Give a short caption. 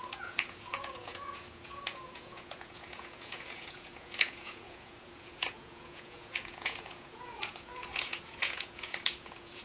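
A sheet of white paper being folded and creased by hand.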